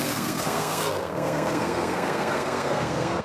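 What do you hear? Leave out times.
Two Dodge muscle cars launching side by side on a drag strip at full throttle, engines revving up and dropping in pitch through upshifts as they pull away down the track.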